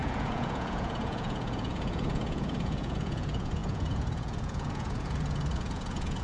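Steady rumble and hiss of a moving bicycle: tyres rolling over brick pavers, with wind on the microphone.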